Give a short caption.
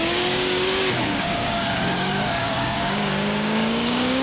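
Drift car's engine revving hard.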